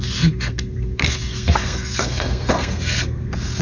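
Paper rustling and rubbing as a coloring book's page is turned and smoothed flat by hand, with several short crinkles.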